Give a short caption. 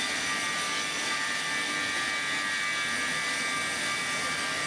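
Double-blade circular sawmill running loud and steady, its saw blades whining.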